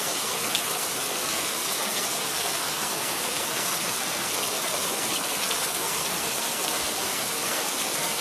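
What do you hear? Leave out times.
Steady, continuous rain: an even hiss of falling rain with no breaks.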